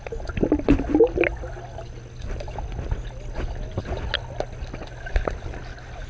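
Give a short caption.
Muffled underwater sound of a swimming pool picked up by a waterproof camera below the surface: scattered clicks and knocks over a steady low hum.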